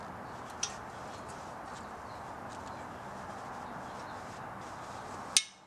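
Flat-blade screwdriver prying at the steel retaining spring clip on a 2004 Audi A4 front brake caliper: a light metal tick about a second in and a sharp click near the end, over a steady hiss.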